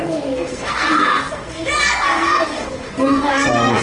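Onlookers' voices chattering, with children's high voices calling out several times; no words are clear.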